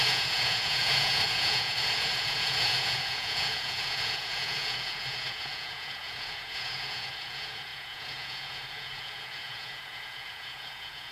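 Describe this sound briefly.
Motorcycle riding noise picked up by a bike-mounted camera.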